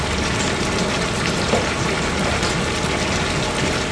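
A large pot of chickpeas, tomatoes and spices cooking in oil and liquid, sizzling and bubbling steadily with a fine crackle.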